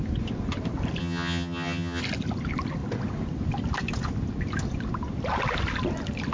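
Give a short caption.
Water splashing and trickling around a wooden canoe being poled through shallow water.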